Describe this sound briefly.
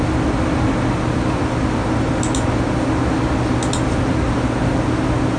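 Computer mouse button clicks.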